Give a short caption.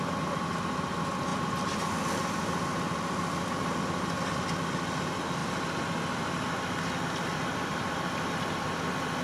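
Fire engine's engine running steadily to drive its pump for the hose line, with a steady whine over the engine sound.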